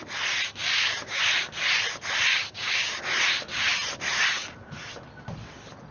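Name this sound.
sandpaper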